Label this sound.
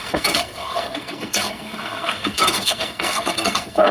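spatula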